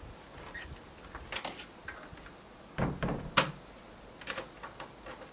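Lock and latch of a wooden shed door being worked by hand: a string of short metallic clicks and knocks, the loudest a quick cluster about three seconds in.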